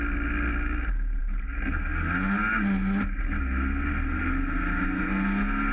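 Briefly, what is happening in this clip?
Small motorbike engine running under way, its revs rising and falling a few times.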